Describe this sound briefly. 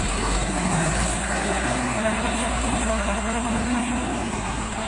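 Backhoe loader's Kirloskar diesel engine running under load as the front bucket pushes and scoops soil. Its pitch rises and falls as the engine is revved and eased, with a few short dips in level.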